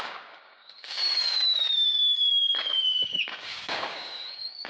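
Fireworks going off: a sharp bang at the start, then loud crackling with a whistling firework's tone sliding slowly down for about two and a half seconds before it cuts off, and two more bangs near the end.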